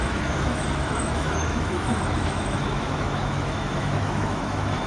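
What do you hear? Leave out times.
Onboard running sound of an Osaka Monorail 1000 series field-chopper-controlled train: the steady rumble of its rubber tyres on the track beam with a low motor hum.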